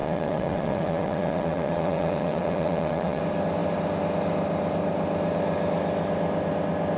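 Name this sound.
howitzer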